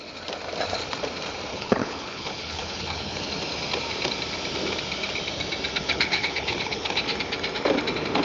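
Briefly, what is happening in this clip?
Roundhouse live-steam Fowler locomotive running in garden-railway scale with a short train: a fast, even chuffing rhythm with the clatter of small wheels on track.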